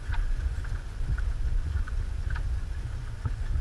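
Steady low rumble of wind and handling noise on a camera held near the ground, with scattered faint ticks of corgis' claws on the pavement.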